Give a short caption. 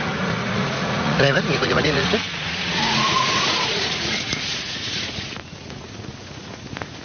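A car pulling up to a stop.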